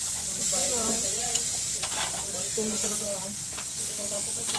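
Marinated squid sizzling on a wire grill over charcoal: a steady hiss, with a couple of light clicks.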